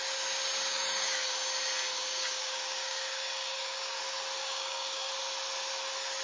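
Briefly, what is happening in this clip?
Electric sanding disc running with a steady whine while a piece of sonokeling rosewood root is pressed and shaped against it, the abrasive hissing on the wood.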